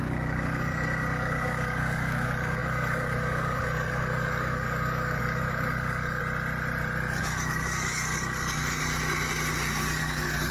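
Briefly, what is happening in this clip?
Husqvarna Soff-Cut X150 early-entry saw running steadily: its small gas engine drives a diamond blade through green concrete, cutting a contraction joint. The sound is an even engine drone with a steady high whine over it.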